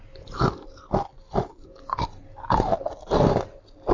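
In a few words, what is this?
ice chewing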